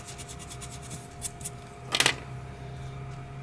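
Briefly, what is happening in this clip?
Pencil eraser rubbed quickly back and forth on paper, a rapid run of scratchy strokes.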